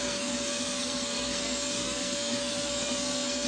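Cold-air skin-cooling unit blowing air through its hose for laser tattoo removal: a steady whooshing hum with two steady tones.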